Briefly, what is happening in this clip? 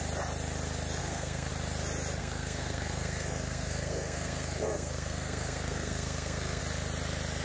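Pressure washer running steadily, its spray hissing as it hits the car's rubber-backed carpet.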